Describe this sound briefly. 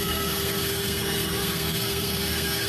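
Comeva nesting CNC router milling a circular groove into a wood-based board: a steady, even machine noise with one constant pitched tone running through it.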